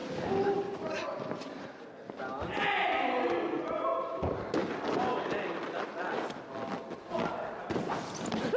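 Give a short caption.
Several dull thuds as a person lands on a padded airbag mat and clambers over foam blocks, with people talking and calling out in the background.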